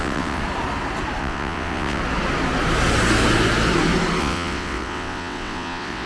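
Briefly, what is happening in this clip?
Road vehicles passing on a street.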